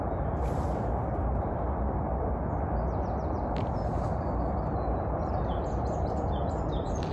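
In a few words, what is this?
birds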